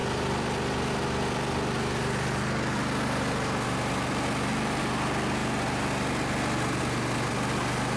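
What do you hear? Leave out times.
Riding lawn mower's small engine running steadily as the mower is driven along.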